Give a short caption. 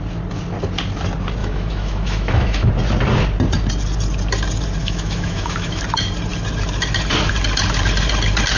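Wire whisk scraping and clinking against stainless steel bowls while mixing pancake batter ingredients, with a few sharper knocks of metal on metal. A steady low hum runs underneath.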